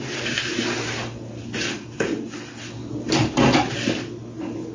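Spatula stirring a thick flour cake mix in a glass mixing bowl: soft scraping with a few short knocks against the bowl, the loudest a little past three and a half seconds in.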